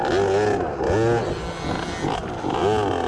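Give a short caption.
Small 50 cc two-stroke kids' enduro bike engines revving hard, the pitch rising and falling over and over as the throttle is worked.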